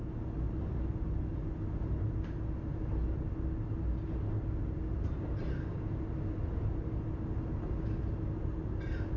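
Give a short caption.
Diesel railcar of the Hitachinaka Seaside Railway running at steady speed.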